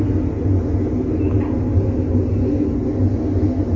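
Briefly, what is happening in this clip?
A steady low rumble with a droning hum running evenly throughout, with a few faint clicks.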